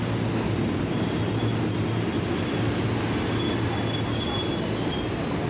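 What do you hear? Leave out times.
Electric commuter train pulling into a platform and slowing to a stop, with thin high-pitched squeals coming and going over a steady low hum.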